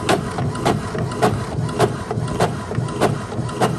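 Epson EcoTank ET-2760 inkjet printer printing a page: a steady mechanical running sound with repeated sharp clicks, about three a second.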